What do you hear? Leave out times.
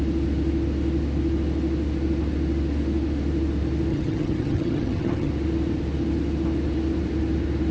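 Car tyres running through slush on a wet road, heard from inside the moving car as a steady low rumble with a hum.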